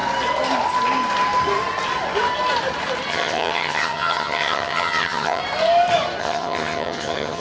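Voices on a football pitch shouting and calling out in celebration of a goal, including a few long, drawn-out high calls.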